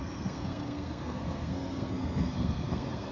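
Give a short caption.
Articulated street tram passing close by, its wheels and running gear rumbling louder as it nears. A faint high whine slowly falls in pitch through it.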